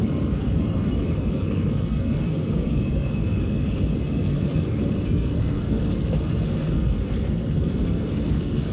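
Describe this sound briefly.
Airbus A320-214's CFM56 jet engines heard from inside the cabin, spooling up to takeoff thrust.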